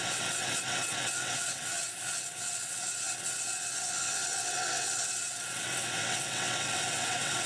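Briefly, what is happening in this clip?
A wood lathe running steadily with a motor hum. A dart blank spins on it, and a continuous hiss comes from the wood as it is worked by hand against the spin.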